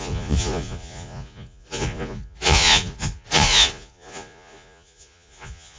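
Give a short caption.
Milwaukee M18 Fuel 15-gauge angled finish nailer firing into tongue-and-groove wall boards.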